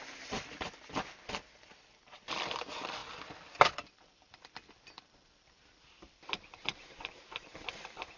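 Camping cookware and stove parts being handled on a wooden table: clicks and clinks of metal, rustling of a stuff sack, and one sharp loud knock about three and a half seconds in.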